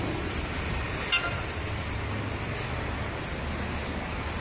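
Long-handled bristle brush scrubbing the steel shell of a tanker over a steady low machine hum, with one short, sharp high-pitched sound about a second in, the loudest thing heard.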